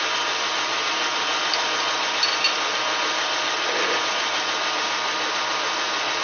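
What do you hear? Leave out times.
Metal lathe running steadily, its motor and gear train humming, with a few sharp clicks.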